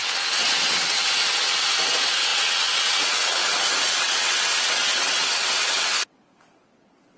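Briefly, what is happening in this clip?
Shark FlexStyle in hairdryer mode blowing air on low heat, a loud steady rushing hiss.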